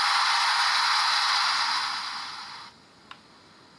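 Static hiss from the built-in speaker of a Sharp Vision 7-inch FPV monitor, whose 5.8 GHz receiver is picking up no signal. The hiss is loud at first, then fades as the volume is turned back down, and cuts off about three seconds in.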